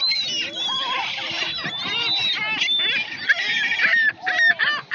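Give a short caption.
A flock of gulls calling, with many overlapping cries and squawks.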